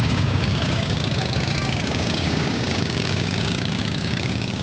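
Several Harley-Davidson V-twin motorcycles riding past at low speed, their engines running at low revs with a steady deep sound.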